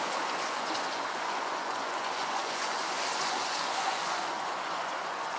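Sea waves washing steadily against the rocks of a stone breakwater, with a little wind.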